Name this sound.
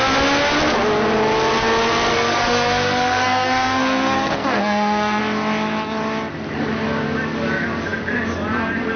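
race car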